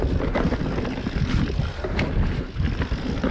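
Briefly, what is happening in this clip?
Mountain bike descending a dirt and rock woodland singletrack: tyres running over the trail surface, with frequent knocks and rattles from the bike as it goes over bumps.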